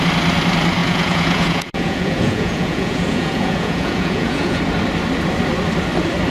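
Idling vehicle engines, a steady drone with a low hum. About one and a half seconds in it drops out for an instant, and a steady engine noise without the hum carries on.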